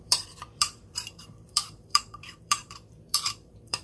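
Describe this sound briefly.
Spoon clinking and scraping against a bowl as thick chili seasoning is scraped out onto the fish.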